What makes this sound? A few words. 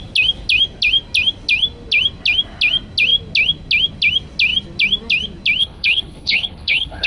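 tailorbird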